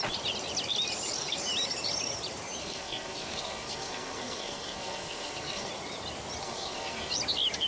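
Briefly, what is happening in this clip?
Birds chirping over quiet open air.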